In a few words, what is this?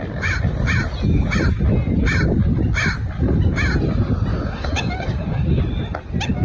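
bird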